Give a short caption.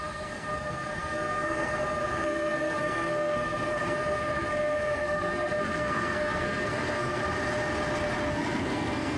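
Pair of Crossrail BR 186 (Bombardier TRAXX) electric locomotives passing at the head of an intermodal container freight train.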